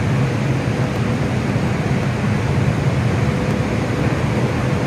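Steady, even machinery drone on a ferry's enclosed vehicle deck, low-pitched, with a faint steady tone above it.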